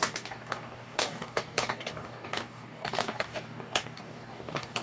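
Plastic and paper sheets over a diamond painting canvas crinkling and crackling as they are handled and smoothed flat by hand, in irregular sharp crackles.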